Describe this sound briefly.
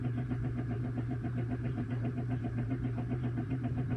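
1930s Sessions electric wall clock's synchronous motor humming steadily as it runs on mains power, a low even hum with no ticking.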